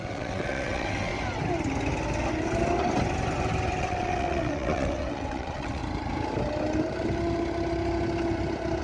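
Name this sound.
tractor engine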